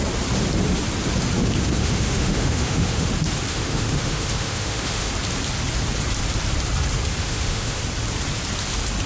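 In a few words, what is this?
thunderstorm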